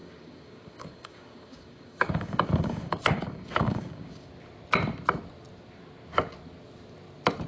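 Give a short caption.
Large kitchen knife on a wooden cutting board, cutting and scraping vegetables: scattered single knocks of the blade on the board.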